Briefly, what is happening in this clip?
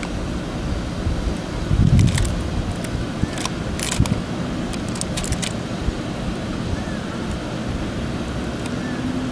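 Steady low hum of outdoor background noise.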